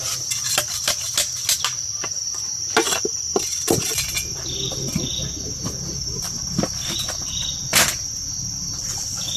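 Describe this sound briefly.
A steady high-pitched insect trill throughout.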